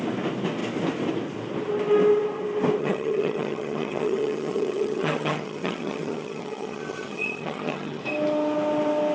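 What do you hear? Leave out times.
Odakyu 1000-series electric train heard from inside the car while running between stations.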